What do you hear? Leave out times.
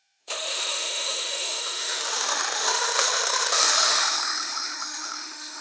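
Drill spinning a paddle-type paint mixer attachment in a bucket of water, a steady running whine.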